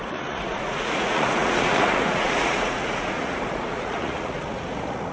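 Ocean surf: a wave washing in, swelling about one and a half seconds in and easing back to a steady hiss.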